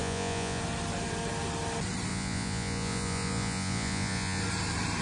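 Heavy diesel engine of an excavator running steadily, a low continuous drone. A steady whine with a few tones over it cuts off suddenly about one and a half seconds in.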